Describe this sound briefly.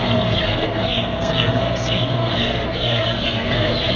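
A flock of pigeons in flight.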